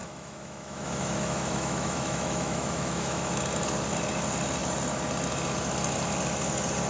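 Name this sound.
small engine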